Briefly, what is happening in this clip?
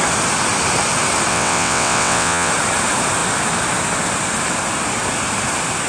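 A steady rushing noise, even throughout, with no distinct events.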